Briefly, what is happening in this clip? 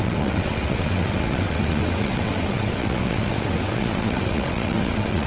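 Cummins ISL9 inline-six diesel of a NABI 40-SFW transit bus heard from on board, running steadily under load.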